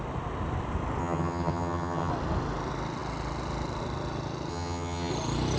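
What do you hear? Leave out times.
Road traffic: a steady low rumble of passing vehicles.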